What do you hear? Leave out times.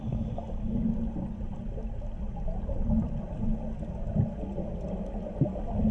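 A scuba diver breathing through a regulator, heard underwater.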